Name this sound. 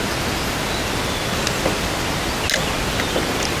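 fishing reel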